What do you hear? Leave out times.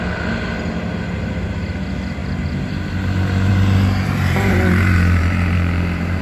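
Truck diesel engines pulling hard at full throttle up a steep bend, the pitch rising and falling as they work.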